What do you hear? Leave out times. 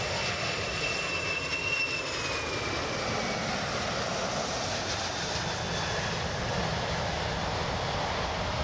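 Boeing 747-400 jetliner on final approach, its four jet engines making a loud, steady roar.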